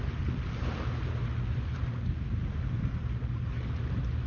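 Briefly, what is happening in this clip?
Steady low drone of a naval ship's engines carrying across the water, under the wash of small waves and some wind noise.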